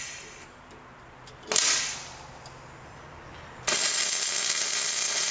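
MIG welding arc: after two short bursts of hiss, the arc strikes about three and a half seconds in and runs steadily, laying weld into the worn keyway of a Bobcat broom's drive shaft to build it up.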